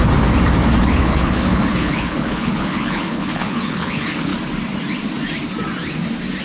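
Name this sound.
outdoor ambience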